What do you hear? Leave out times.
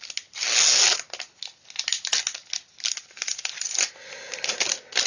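Foil wrapper of a Magic: The Gathering Unstable booster pack crinkling in the hands and being torn open.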